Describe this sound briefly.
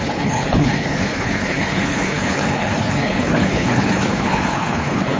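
City street traffic noise with cars driving past and voices in the background.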